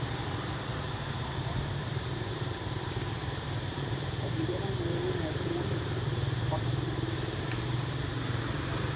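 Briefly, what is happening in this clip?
Steady outdoor background noise with a low hum and faint distant voices.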